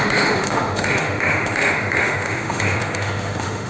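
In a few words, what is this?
table tennis ball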